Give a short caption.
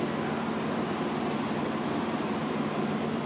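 Fire engine's diesel engine idling in the enclosed firehouse bay: a steady drone with a thin high whine.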